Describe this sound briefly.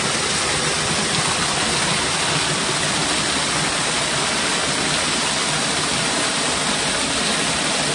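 A small waterfall pouring over a mossy rock face and splashing into a pool.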